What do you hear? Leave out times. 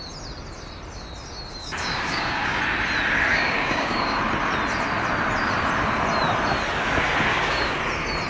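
Many small birds chirping continuously.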